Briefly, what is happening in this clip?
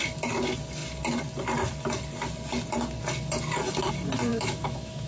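Paneer cubes frying in hot oil in a pan, sizzling, while a spoon stirs them with many quick, irregular scrapes and clinks against the pan.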